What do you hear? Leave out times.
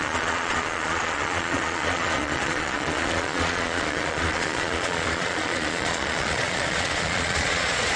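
Several postwar Lionel O-gauge locomotives with Pullmor motors running on three-rail track: a steady whir of motors and gears with the clatter of wheels on the rails, growing louder and softer by turns.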